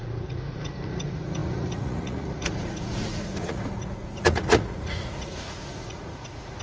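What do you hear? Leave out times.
Cabin sound of a Nissan Navara's diesel engine running while the pickup is driven, a steady low hum.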